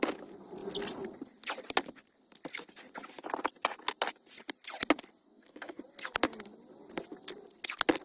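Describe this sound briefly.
Hands and tools working materials at a leather-crafting bench: irregular clicks and taps with stretches of scraping and rustling.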